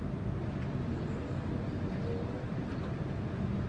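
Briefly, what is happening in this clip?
Steady low background rumble, with faint short high chirps now and then.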